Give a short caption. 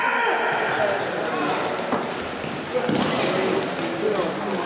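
Indoor football match in an echoing sports hall: players and spectators shouting and calling, with the ball's kicks and bounces thudding on the hall floor and boards.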